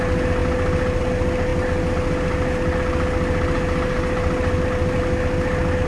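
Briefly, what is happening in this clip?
Hastings diesel-electric multiple unit running along the line, heard from its cab: a steady rumble of engine and wheels on rail.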